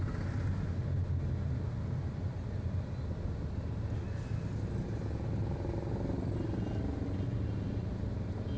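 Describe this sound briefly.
Steady low engine and road rumble of a car heard from inside its cabin while driving in city traffic.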